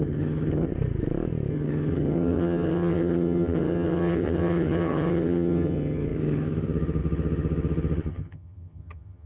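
Bajaj Dominar 400's single-cylinder engine running through an aftermarket Akrapovic-style exhaust. It idles, is revved twice, the pitch rising and falling each time, then settles back to idle and cuts out near the end.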